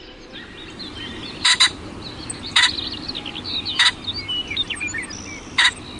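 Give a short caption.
Waterbirds calling in turn.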